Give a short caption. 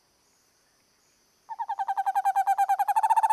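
Eastern screech owl calling.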